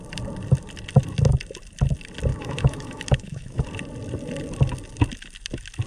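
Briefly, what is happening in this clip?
Underwater water noise picked up through a camera's waterproof housing.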